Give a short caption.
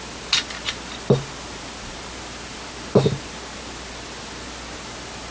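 Sig Sauer P238 pistol being handled.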